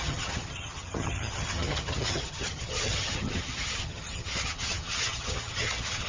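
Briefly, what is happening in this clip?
Scraping and rubbing of a boxed electric space heater being pulled out of its tight box and packing, with scattered faint scratches.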